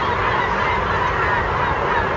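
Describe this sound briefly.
A large flock of yellow-legged gulls calling continuously, with many short cries overlapping one another and no pause.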